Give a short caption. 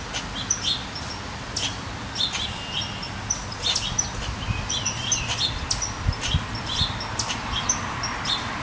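American red squirrel calling in agitation.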